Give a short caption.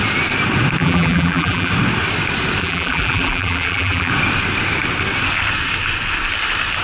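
Bicycle tyres hissing on wet asphalt with wind on the microphone as the bike rides along.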